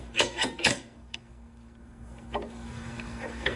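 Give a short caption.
Socket ratchet wrench clicking in short bursts, with pauses between them, as the mounting bolts of a pillow-block bearing are tightened, along with metal clinks of the wrenches against the bolts and steel frame.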